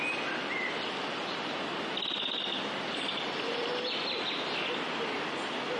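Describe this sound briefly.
A small stream rushing over rocks, a steady hiss of water.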